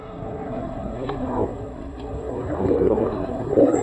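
Wind rumbling over the camera microphone while cycling, cutting in suddenly and swelling, with a few faint ticks.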